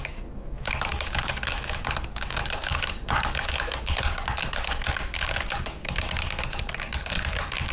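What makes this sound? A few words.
computer keyboard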